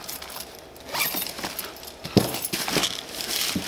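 Zipper of a small fabric pouch being run along its track, with rustling of nylon bag fabric and one sharp click a little past halfway.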